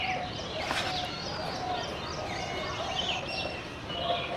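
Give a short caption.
Many birds chirping and calling at once: a dense chorus of short, overlapping chirps and quick falling notes that never pauses.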